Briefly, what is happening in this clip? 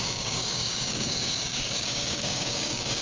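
N-scale model trains running along the track: a steady whirring hiss from the motors and wheels.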